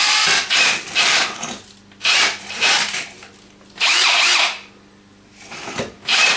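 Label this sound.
power drill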